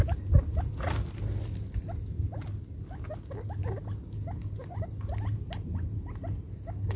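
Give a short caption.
Francolins pecking and scratching for food among loose gravel: a run of small, irregular taps and clicks over a low steady hum.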